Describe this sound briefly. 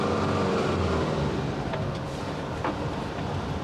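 Motorhome engine running as the vehicle moves off, heard from inside the cab.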